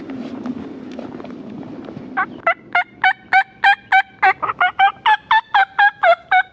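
A long, even run of loud turkey yelps, nearly twenty at about four a second, starting a couple of seconds in over a low steady rushing noise.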